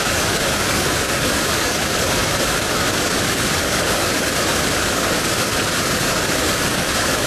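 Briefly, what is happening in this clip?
Rain-swollen mountain river rushing in flood, a steady dense roar of water.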